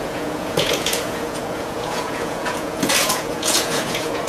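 Cardboard box being handled and opened by hand and knife: brief scrapes and rustles in a few short clusters, about a second in, around three seconds in and near the end.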